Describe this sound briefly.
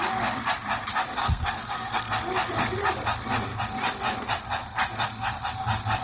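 Battery-powered toy train engines running up a slope of plastic track: a small motor whirring with a rapid, even clicking of gears and wheels.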